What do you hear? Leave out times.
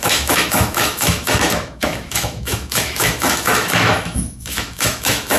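A tarot deck being shuffled by hand.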